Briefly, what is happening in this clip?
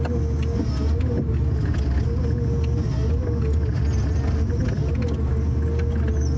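Ponsse Scorpion harvester's diesel engine and hydraulics running steadily under load, a low rumble with a slightly wavering whine, while the crane and harvester head work the trees with scattered clicks and knocks.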